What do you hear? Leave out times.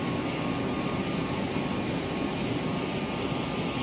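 Saab Gripen E fighter's GE F414G turbofan running steadily on the ground during an engine check: a loud, even jet rush with a steady high whine.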